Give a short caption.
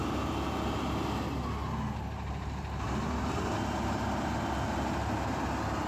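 Case wheel loader's diesel engine working under load, its speed rising and falling several times as the machine pushes into and lifts a bucket of brush and debris.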